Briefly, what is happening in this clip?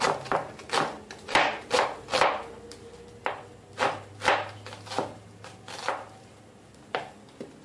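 Chef's knife slicing a red onion on a plastic cutting board.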